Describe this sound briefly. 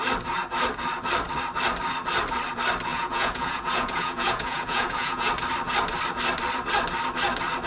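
Hand back saw cutting into a piece of timber held upright in a bench vise, in quick, steady push-and-pull strokes.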